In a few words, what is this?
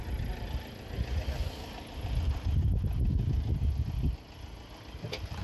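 wind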